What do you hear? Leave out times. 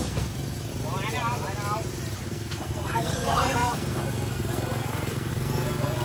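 A vehicle engine running steadily, a low hum throughout, with people talking over it.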